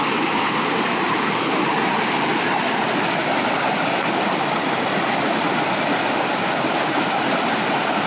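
A river in flood: fast, turbulent brown floodwater rushing steadily.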